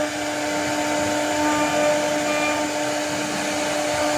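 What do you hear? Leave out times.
CNC router spindle running steadily while its bit carves curved grooves into a wooden door-frame board. A constant whine runs underneath.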